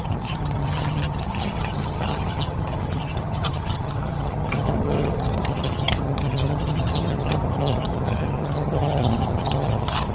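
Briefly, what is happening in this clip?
Close-up eating sounds: chewing with many quick wet clicks and smacks from the mouth, over a steady low hum.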